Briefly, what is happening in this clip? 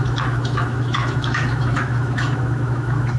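Pet pig chewing a piece of crunchy food with many short, irregular crunching and smacking clicks, over a steady low hum.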